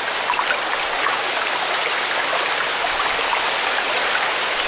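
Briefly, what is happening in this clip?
Lake water lapping on rocks: a steady wash of small splashes and drips.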